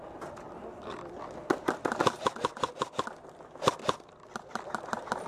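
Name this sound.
paintball marker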